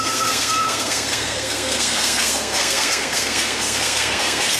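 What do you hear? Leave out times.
Freight wagons loaded with shipping containers rolling past, their wheels clicking and clacking steadily over the rails.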